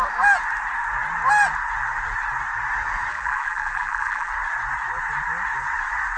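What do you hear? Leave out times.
Geese honking.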